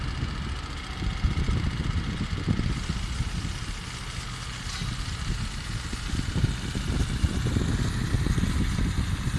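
Walk-behind power trowel's small petrol engine running steadily as its rotating blades finish wet concrete.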